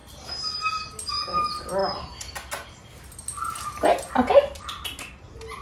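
A dog whining in several short, high-pitched whimpers.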